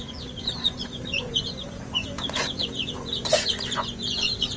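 Flock of 18-day-old kampung chicks peeping, a continuous run of rapid, high, short chirps. Two brief sharp noises cut in around the middle.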